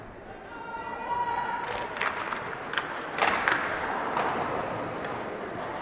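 Ice hockey play resuming after a faceoff in an indoor rink: skates scraping the ice and sticks knocking against the puck and boards, several sharp knocks in the second half, over the low noise of the crowd. A drawn-out call from a voice comes about half a second in.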